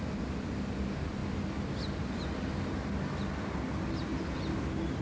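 Steady low drone of a distant motor over a low rumble, with a few short high bird chirps about two and four seconds in.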